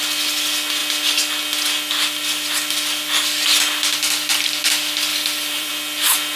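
Chalk scratching and stroking on a chalkboard as a diagram and words are drawn, with one sharp tap a little after five and a half seconds in. A faint steady hum sits underneath.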